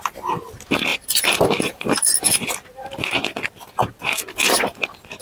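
Close-up chewing of mouthfuls of spicy instant noodles, in irregular short bursts with small clicks.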